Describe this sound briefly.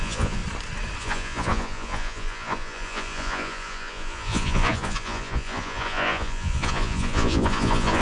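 Mountain bike rolling down a rocky dirt singletrack: steady tyre noise and wind on the microphone, with frequent short clicks and knocks as the bike rattles over rocks.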